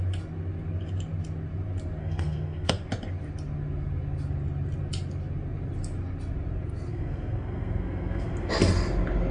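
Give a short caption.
Close-up handling noises of an iPhone XR being opened and its internal bracket screws worked with a precision screwdriver: scattered small clicks and taps over a steady low hum.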